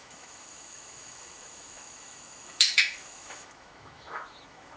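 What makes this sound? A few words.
clicker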